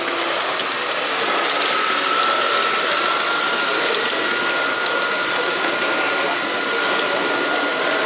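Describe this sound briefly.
H0-scale model train running along the layout track: a steady whir of its small electric motor, gears and wheels on the rails.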